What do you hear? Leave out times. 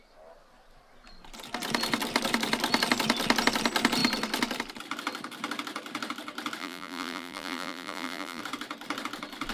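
Vintage black sewing machine running, a fast even clatter of stitching.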